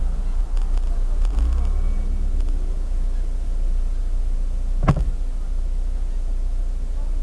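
Steady low rumble of a car heard from inside its cabin, with one sharp knock about five seconds in.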